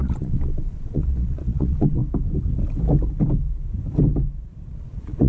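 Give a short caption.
Water slapping and knocking irregularly against a kayak's hull, over a steady low rumble of wind on the microphone.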